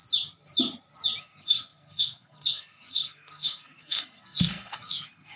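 A bird chirping over and over, short falling notes about two a second, evenly spaced. A soft knock comes near the end.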